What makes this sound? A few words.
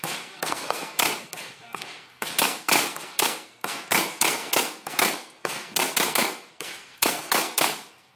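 handgun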